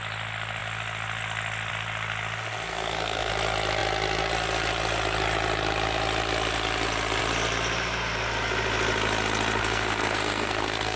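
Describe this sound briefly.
Massey Ferguson 5455 tractor engine running steadily while it pulls a twin-rotor hay rake through cut grass. The sound grows gradually louder as the tractor comes closer.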